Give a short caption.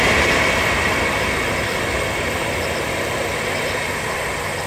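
Shinkansen high-speed train running away into the distance, its rushing rail noise dying away steadily. Faint insect chirps show through as it fades.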